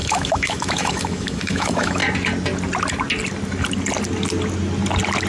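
Water sloshing and splashing in a basin as a hand scrubs a plastic toy bus under the surface, with irregular small splashes and drips.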